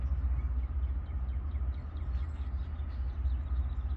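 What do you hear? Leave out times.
Rail grinder at work on the track some way off: a steady drone of its engines and grinding stones on the rail, with a held whine running through it.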